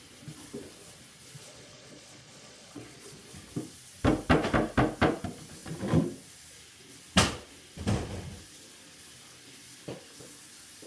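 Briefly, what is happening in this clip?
Household clatter of plastic containers being fetched and handled.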